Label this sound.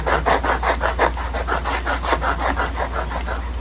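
filing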